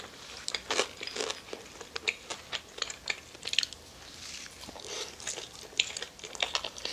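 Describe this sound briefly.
Close-up eating sounds: chewing and biting, including a bite into a pan-fried dumpling, with many short sharp clicks and crunches throughout.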